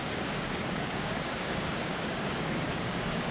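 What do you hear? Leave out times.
Waterfall: a steady, even rush of falling water with no change in level.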